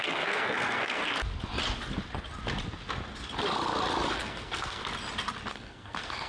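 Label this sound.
horse puppet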